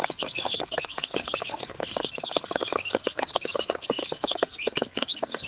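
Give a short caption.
A group of baby chicks peeping non-stop in many short, high-pitched chirps, over rapid, irregular tapping of their beaks pecking feed off a plastic basin.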